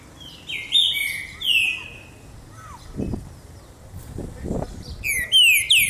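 A caged black songbird singing: a run of clear whistled notes that slide up and down in pitch, coming in quick clusters that are loudest near the end. A few low thuds sound around the middle.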